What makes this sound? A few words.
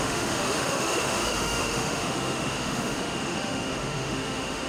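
train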